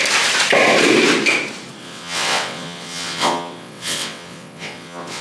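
A loud thud about a second in, then a few lighter knocks and taps, as of objects being handled and set down.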